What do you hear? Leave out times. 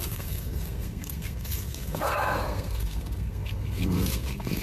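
Crunching and rustling of dry forest-floor litter underfoot and in the hands, a steady scatter of small crackles.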